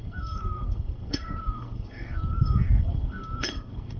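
A bird calling over and over, short slightly falling notes repeated more than once a second, with two sharp clicks in between.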